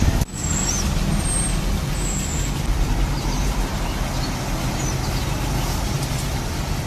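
Steady low background rumble, with a few faint high chirps in the first half.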